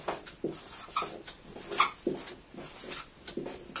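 Whiteboard marker squeaking and scratching across a whiteboard as letters are written: a string of short, uneven strokes with a couple of brief high squeaks.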